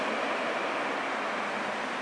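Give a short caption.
A tram running along its track, with a steady high whine over the rolling noise.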